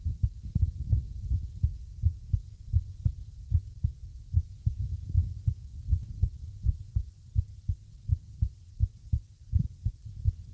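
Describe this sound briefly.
Human heartbeat recorded close up.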